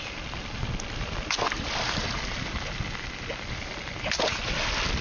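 Small boat moving across lake water: water splashing and sloshing against the hull over a steady low rumble, with a sharp knock about one and a half seconds in and another near the end.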